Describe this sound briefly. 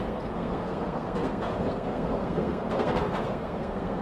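Train running along the rails.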